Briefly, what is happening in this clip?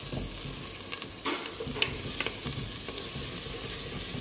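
Sliced onions, carrots and chillies sizzling in hot oil in a clay pot while a wooden spoon stirs them, with scattered short knocks and scrapes of the spoon against the pot.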